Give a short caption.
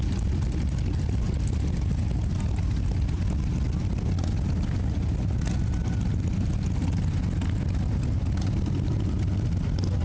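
A procession of cruiser and touring motorcycles, many of them Harley-Davidson V-twins, riding past slowly in an unbroken stream: a loud, steady, deep rumble of many engines at once.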